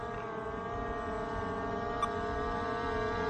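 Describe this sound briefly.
Skydio 2 quadcopter's propellers whining in flight: a steady, multi-toned hum that grows gradually louder.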